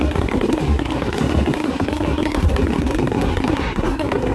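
Aerial firework shells bursting in a dense barrage: a continuous din of pops and crackles with repeated deep booms.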